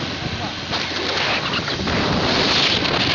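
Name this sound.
wind noise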